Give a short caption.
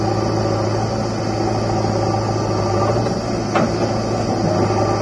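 Diesel engines of a JCB 3DX backhoe loader and a New Holland tractor running steadily while the backhoe loads soil into the tractor's trailer.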